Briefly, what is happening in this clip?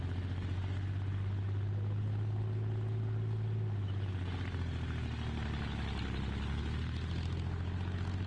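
Tiger II tank's Maybach HL 230 V-12 petrol engine running as the tank drives, its pitch dropping and climbing again several times as the revs change.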